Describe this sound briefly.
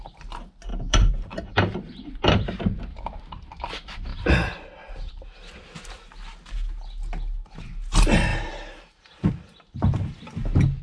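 Irregular knocks and clunks of a car driveshaft and its inner CV joint being pushed together and handled on a wooden workbench.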